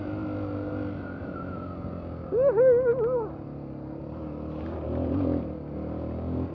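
Suzuki DR-Z250 single-cylinder four-stroke dirt bike engine running at light, steady throttle on a trail. Its pitch sags slowly at first and picks up briefly around five seconds in. A short voice sound, like a brief call, comes about three seconds in and is the loudest thing heard.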